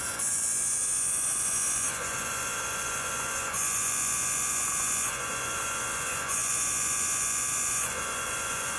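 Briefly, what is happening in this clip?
Small liquid-circulation pump running with a steady hum.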